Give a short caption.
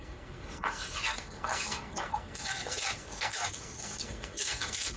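Paper being handled and torn.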